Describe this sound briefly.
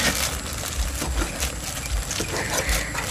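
A cleaver chopping boiled beef intestine on a wooden chopping block: a few irregular knocks of the blade on the wood.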